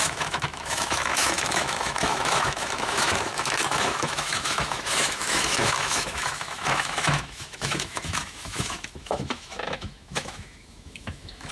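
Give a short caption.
Packaging crinkling and crackling as it is handled and pulled off a model kit part.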